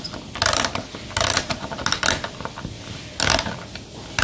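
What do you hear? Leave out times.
A 3D-printed plastic ratchet on an Allen key clicking as it is worked back and forth.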